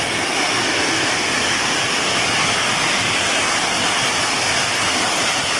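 Small waterfall pouring down over boulders into a rocky stream: a steady, unbroken rush of water.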